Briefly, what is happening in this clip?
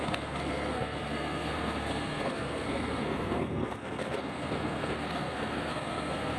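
150cc scooter under way at a steady cruise of about 40 km/h: the engine runs evenly beneath a steady rush of wind and road noise.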